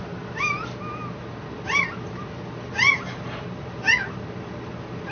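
Newborn poodle puppies squeaking: about five short, high-pitched cries that rise and fall, roughly one a second.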